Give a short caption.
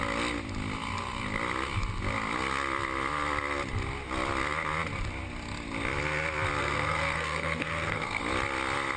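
Dirt bike engine running while riding a rough trail, the revs rising and falling over and over as the throttle is worked, with a couple of brief drops in revs.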